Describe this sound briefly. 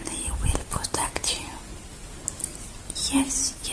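Soft close-up whispering, too faint to make out words, in two short stretches.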